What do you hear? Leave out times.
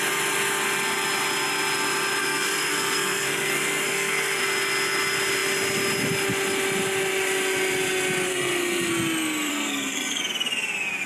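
Electric 500-size RC scale helicopter with a torque-tube and gearbox drive, its motor and gears whining steadily while it sits on the ground with rotors turning.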